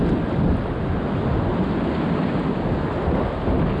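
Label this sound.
rapids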